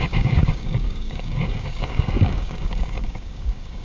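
Spinning reel being cranked to bring in a hooked largemouth bass, with irregular low knocks and rumble throughout.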